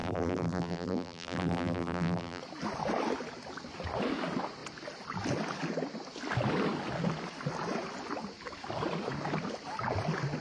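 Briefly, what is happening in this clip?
Kayak paddle strokes through calm water.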